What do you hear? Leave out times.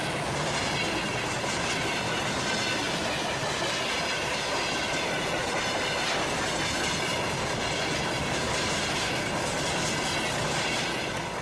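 Freight train of covered hopper wagons rolling past close by: a steady loud rumble of wheels on rails, with a rhythmic clickety-clack over the rail joints and high steady metallic tones ringing over it.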